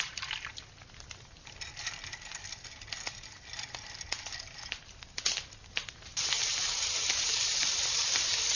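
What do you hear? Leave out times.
A thin stream of sunflower oil pouring into a wok.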